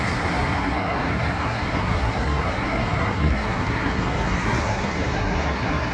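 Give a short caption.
Steady road traffic noise from cars on an elevated riverside expressway and bridge.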